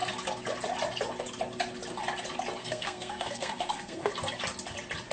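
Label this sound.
liquid pouring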